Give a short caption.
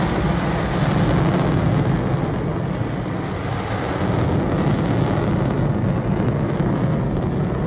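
Boeing F/A-18 Super Hornet jet flying past low.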